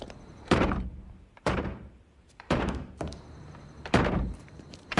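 A rifle butt battering a locked wooden door to force it open: about five heavy thuds, roughly one a second.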